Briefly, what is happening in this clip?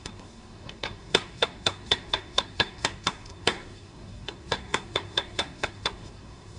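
Kitchen knife slicing onion on a cutting board.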